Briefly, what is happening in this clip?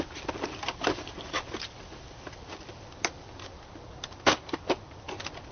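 Cardboard box and paper packing being opened and handled: irregular rustles, scrapes and sharp clicks.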